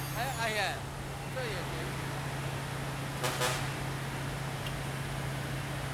Yonghe, New Taipei City - Road construction